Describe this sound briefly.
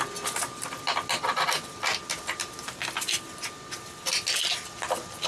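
Irregular metallic clinks, knocks and rattles as a new CV axle is worked between the suspension parts and its splined outer end guided toward the wheel hub.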